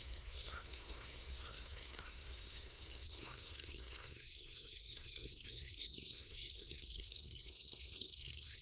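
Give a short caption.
Common grasshopper warbler reeling: one long, unbroken, high-pitched insect-like trill.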